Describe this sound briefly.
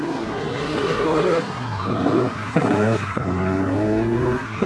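An engine-swapped BMW E30 doing a burnout: the engine is held at high revs while the spinning rear tyres squeal in a steady, wavering high tone. After a cut, an engine-swapped Nissan Silvia is drifting: its engine revs rise and fall over and over.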